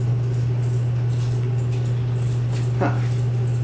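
A steady low hum runs throughout, with a short spoken "Huh?" near the end.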